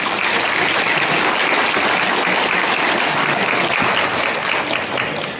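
Audience applauding, many hands clapping together, tapering off near the end.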